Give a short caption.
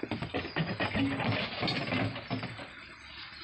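A plastic jerry can being handled and set down on a cab floor.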